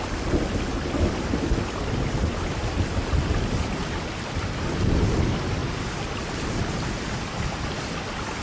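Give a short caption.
Heavy rain falling steadily, with rolling thunder rumbling underneath.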